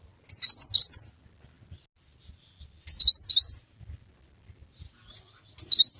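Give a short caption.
Minivet (mantenan) singing.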